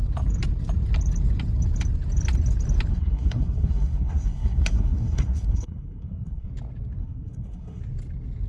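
Road noise inside a car driving over a rough sandy dirt track: a heavy low rumble with rapid clicking and rattling from the cabin. About two-thirds of the way through it drops suddenly to a quieter, smoother rumble with only scattered clicks.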